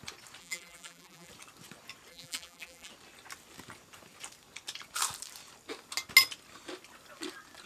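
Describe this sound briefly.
People eating rice with their hands: chewing and lip smacking, with scattered small clicks and clinks of a spoon against dishes.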